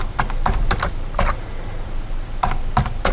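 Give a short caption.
Typing on a computer keyboard.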